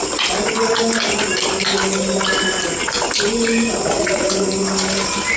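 Two people eating chicken rolls: chewing with many quick, irregular wet mouth clicks and smacks.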